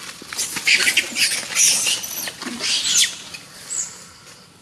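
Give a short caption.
Dry leaf litter rustling and crackling under long-tailed macaques moving about.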